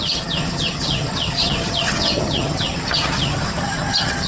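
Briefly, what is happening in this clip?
Outdoor wildlife ambience.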